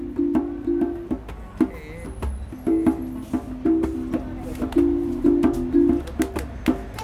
Mufakose, Harare, Zimbabwe - Blackheat jamming in Mufakosi...
We are sitting a long morning under a tree in a garden in Mufakosi township of Harare. You can hear the traffic of one of the main Through-roads just behind the garden-hedge. Blackheat DeShanti is jamming away with her band… children and neighbors drop buy and linger… “Deep in the Pulse of Africa…”